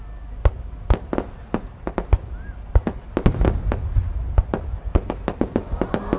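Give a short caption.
Aerial fireworks shells bursting: a run of sharp, irregularly spaced bangs.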